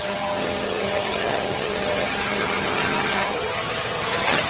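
Upright vacuum cleaner running steadily: a constant motor whine over rushing airflow. Its tone shifts slightly about three and a half seconds in.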